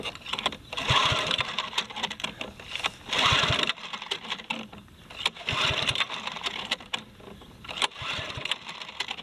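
Honda GVC140 lawn mower engine being pull-started by its recoil rope. Several pulls a couple of seconds apart, each a short whir of the engine cranking over, and it does not catch.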